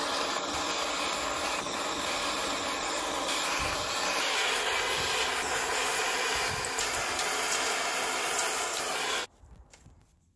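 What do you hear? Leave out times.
Large handheld gas torch burning on full, a loud steady rushing roar of the flame as it heats scrap silver in a crucible to melting for casting.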